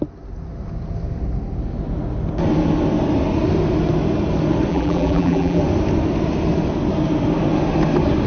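Steady low mechanical rumble with a faint hum. It drops away briefly after a couple of handling knocks at the start, then comes back suddenly about two seconds in.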